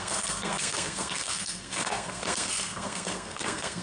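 Irregular crinkling and rustling as a small makeup kit and its packaging are handled.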